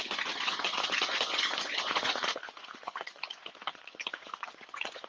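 Ice rattling inside a cocktail shaker as the drink is shaken hard, a dense rattle for about two and a half seconds, then lighter scattered clinks.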